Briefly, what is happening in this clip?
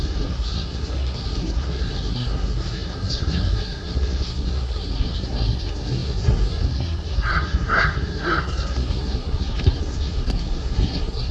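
A bird's short, harsh calls.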